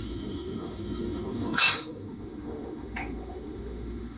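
Steam hiss from an aluminium pressure cooker's vent, with its whistle weight lifted off, fading away, then a single sharp metallic clink with a short ring about two seconds in.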